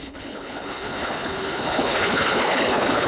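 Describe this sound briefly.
Amtrak passenger train's stainless-steel cars rolling past.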